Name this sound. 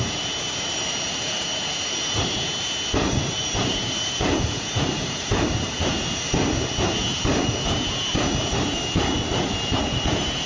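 jet engine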